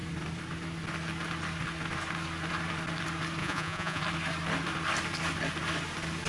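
A wooden spatula stirring and scraping macaroni, diced chicken and sausage in a nonstick pan, making soft scattered scrapes and clicks over a steady low hum.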